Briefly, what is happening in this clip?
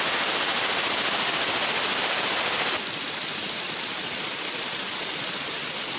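Suppressed belt-fed light machine gun firing long continuous bursts, the shots running together into a dense rushing noise.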